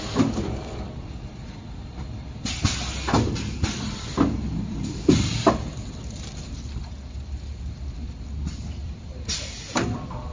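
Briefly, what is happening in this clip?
Kitchen towel bundle packing machine running: a steady low hum.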